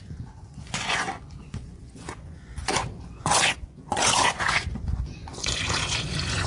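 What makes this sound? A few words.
cement mixing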